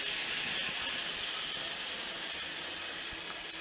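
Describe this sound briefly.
Several battery-powered toy train engines running on plastic track, their small motors and gears whirring and clattering steadily.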